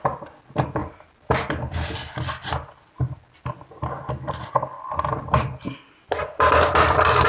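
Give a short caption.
Hands and a screwdriver fitting a small cooling fan into a plywood box: a run of clicks, knocks and scrapes.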